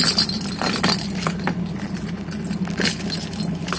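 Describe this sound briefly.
Cat batting the ball around a plastic circular track toy: the ball rattles and jingles through the track in irregular bursts of clicks.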